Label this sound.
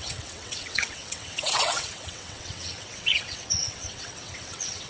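bird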